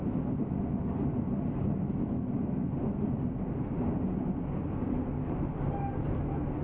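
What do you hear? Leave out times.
Running sound heard inside the motor car of a JR West 201-series chopper-controlled electric train: a steady rumble of wheels on rail and motor noise.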